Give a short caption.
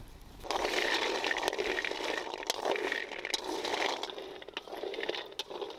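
Jackfruit seeds being stirred in a dry aluminium wok with a wooden spatula.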